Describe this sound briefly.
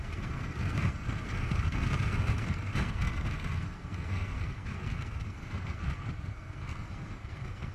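Kawasaki KLR 650's single-cylinder engine running steadily under way, mixed with wind and road noise.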